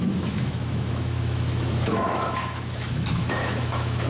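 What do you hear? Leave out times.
Split cherry firewood knocking and clattering as pieces are unloaded from a pickup bed: a handful of separate sharp knocks, some with a short ring, over a steady low hum.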